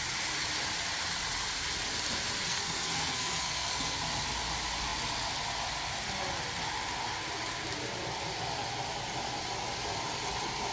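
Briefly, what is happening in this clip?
HO-scale Rivarossi Santa Fe Blue Goose model steam locomotive running on the layout, its DCC sound decoder playing steam-engine sound over a steady mechanical noise.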